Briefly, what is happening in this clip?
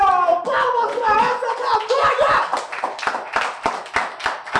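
A small group of people clapping and shouting in a small room.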